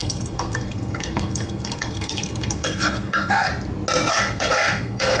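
A metal spoon scraping and clinking against a steel vessel as thick boiled dal is pushed out of it into a wok. A run of small clicks and scrapes turns into louder clattering strokes past the middle.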